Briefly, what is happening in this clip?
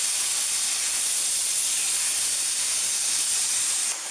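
CNC oxy-fuel cutting torch hissing steadily.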